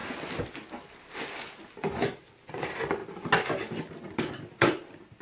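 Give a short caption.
A cardboard box and a plastic-bagged inflatable being handled: irregular rustling and crinkling of the plastic, with knocks and scrapes of the cardboard.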